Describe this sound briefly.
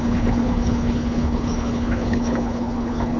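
Outdoor ambience: a steady low hum over a low rumble that fades slightly.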